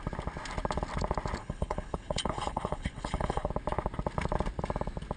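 Rapid, irregular clattering and tapping: a freshly caught lingcod thrashing in a landing net as the net and its metal frame knock against an aluminum boat hull.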